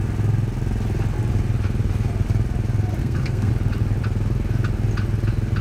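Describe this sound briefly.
Small gasoline engine of a ride car running steadily under way, a loud low drone.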